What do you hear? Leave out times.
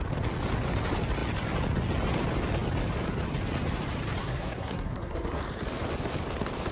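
Bass boat running at speed, with heavy wind rushing over the camera microphone on top of the outboard motor; a steady loud rush with a couple of brief slight dips.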